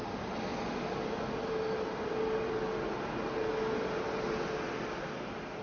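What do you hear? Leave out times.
Passenger train coaches rolling past along a platform as the Somnath–Jabalpur Express pulls in behind its WAP-7 electric locomotive. A steady squeal rides over the rumble.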